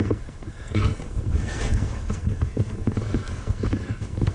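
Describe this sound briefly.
Wind rumbling on the camera's microphone.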